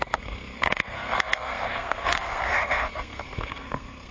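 Small duck boat's outboard motor running under way, with water rushing past the hull, loudest between about one and three seconds in. Scattered sharp knocks throughout.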